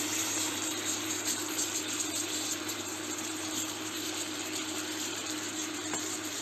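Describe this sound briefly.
Chicken pieces frying in hot oil in a non-stick frying pan, a steady sizzle over an even low hum.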